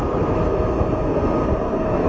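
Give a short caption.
Steady engine and road noise of a BMW heard from inside its cabin while it is driven through corners at moderate speed.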